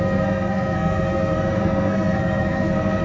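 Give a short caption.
Helicopter engine and rotors heard from inside the cabin during lift-off and climb: a loud, steady hum with several steady whining tones above it.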